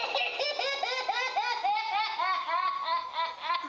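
A small boy laughing hard while being tickled: an unbroken run of quick, high-pitched laughs, several a second.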